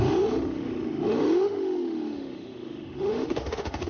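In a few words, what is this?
car engine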